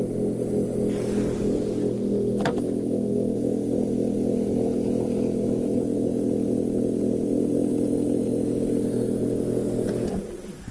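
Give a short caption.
Electric foam-solution pump of a foam generator running with a steady hum while it primes the line until solution flows out of the wand consistently.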